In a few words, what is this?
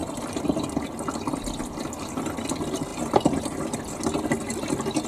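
pouring water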